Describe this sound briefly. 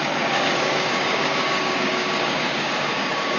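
2011 Ram 1500 pickup engine idling steadily under a broad outdoor hiss.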